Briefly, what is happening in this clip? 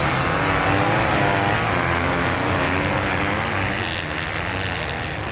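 Several motocross bikes racing on a sand course, their engine notes rising and falling over one another as they rev and shift, over a steady low drone.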